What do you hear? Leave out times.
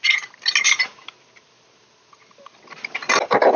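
Clinks and knocks of electrical conduit and an LB conduit body being handled and pushed together, in a few short bursts.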